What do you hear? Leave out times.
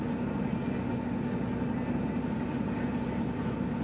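Steady engine and road drone heard inside a vehicle's cab cruising at highway speed, with a constant low hum.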